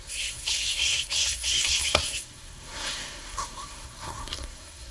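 Electric nose landing gear of an RC jet running under radio control: its gear motor or servo whirs for about two seconds, ending in a sharp click, followed by fainter handling noises.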